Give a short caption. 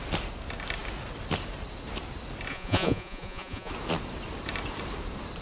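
Woodland ambience sped up threefold.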